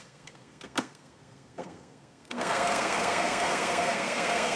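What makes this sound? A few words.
blender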